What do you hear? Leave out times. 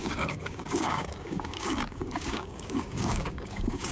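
A cow chewing celery stalks.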